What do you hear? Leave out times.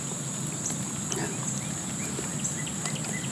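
A person chewing and tasting a fresh fig: faint, scattered wet mouth clicks, with a steady high-pitched drone behind.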